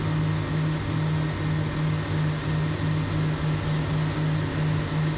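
A boat's engine running steadily under way, a loud low drone that pulses about three times a second, over a steady hiss.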